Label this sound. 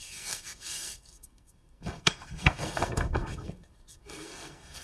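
chalk crushing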